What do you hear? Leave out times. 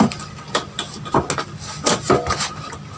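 Irregular light clicks and taps of the thin plastic diffuser and optical sheets being handled and laid back over an LED TV's backlight panel.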